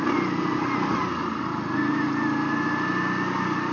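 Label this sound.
motorcycle engine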